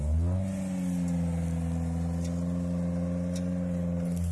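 Chevrolet Niva off-road car's engine revving up about half a second in and held at steady high revs for several seconds, then dropping off sharply at the end.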